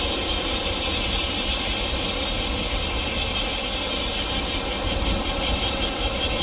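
Insects chirping in a fast, steady pulsing rhythm over the low, distant rumble of a jet airliner's engines as it climbs away after takeoff.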